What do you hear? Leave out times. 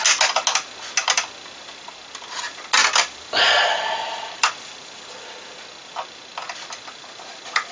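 Small metal clicks and taps of a 7 mm wrench working the nut that holds a ground wire to the metal case of an Amiga 2000 power supply, coming in small clusters.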